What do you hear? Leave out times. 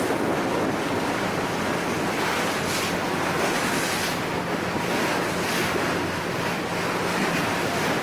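Sea water rushing and splashing past a moving boat, with wind buffeting the microphone in repeated gusts and a low, steady engine hum underneath.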